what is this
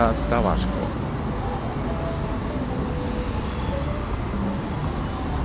Soundscapes > Urban
Soundwalk from Parque Juárez to Parque Los Pajaritos (Villahermosa, Tabasco) / Caminata Sonora del Parque Juárez al Parque Los Pajaritos (Villahermosa, Tabasco)
It captures the urban soundscape between two parks in Villahermosa, Tabasco (Mexico): from the central and busy Parque Juárez to Parque Los Pajaritos. The recording features street ambience, traffic, voices, birds, and the transition from a noisy urban area to a quieter, green space. Captura el paisaje sonoro urbano entre dos parques de Villahermosa, Tabasco: del concurrido Parque Juárez al Parque Los Pajaritos. Se escuchan sonidos de la calle, tráfico, voces, aves y una transición sonora entre lo urbano y lo natural.
ambient, archivosonoro, binaural, birds, city, environment, field-recording, latinamerica, Mexico, nature, recording, sounds, soundscape, soundwalk, street, students, Tabasco, traffic, urban, urbanenvironment, urbanexploration, villahermosa